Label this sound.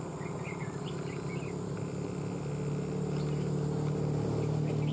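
engine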